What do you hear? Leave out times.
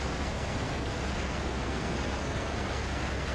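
180 hp Cessna 172's engine and propeller running steadily in flight, mixed with heavy wind rush over a microphone mounted outside the cabin on the wing strut. The sound is a constant, unchanging low drone.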